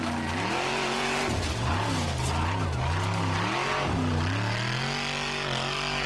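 Formula Offroad buggy's engine revving hard under load on a steep dirt climb. The pitch rises and falls several times as the throttle is worked, then holds high for the last couple of seconds.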